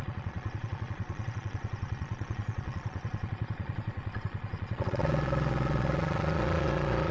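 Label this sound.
motorcycle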